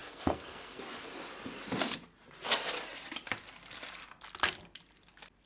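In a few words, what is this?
plastic bag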